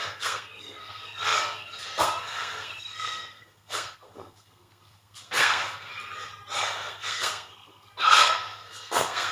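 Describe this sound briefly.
A man breathing hard in quick, sharp puffs.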